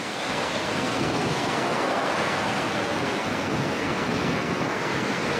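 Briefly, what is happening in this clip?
Ocean surf breaking on a sandy beach.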